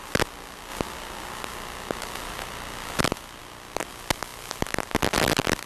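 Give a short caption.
Steady static hiss broken by sharp crackles and pops.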